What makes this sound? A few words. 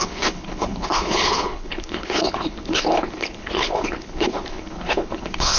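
chewing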